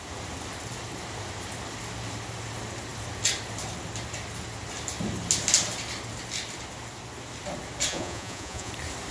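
A dog's claws clicking and scraping a handful of times on a metal picnic table and bench as it climbs down from the tabletop, over a steady hiss of light rain.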